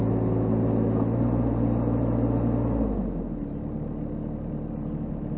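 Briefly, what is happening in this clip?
Mini excavator's diesel engine running steadily under hydraulic load as the machine lifts itself on its boom and blade until the tracks are off the ground.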